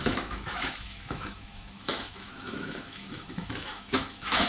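Cardboard packaging rustling and scraping with small handling clicks as a plastic toy car is worked out through a slot in the box insert, with a louder scrape near the end.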